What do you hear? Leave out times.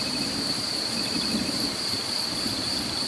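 Crickets trill steadily, one high, even note.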